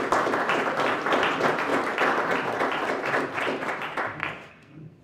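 Audience applauding, starting at once and dying away about four seconds in.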